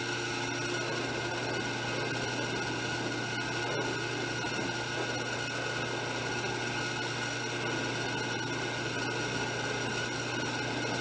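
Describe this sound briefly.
Bench buffer running steadily, its cloth buffing wheel polishing a nickel-plated snare drum hoop held against it: a constant motor hum with steady whirring and rubbing.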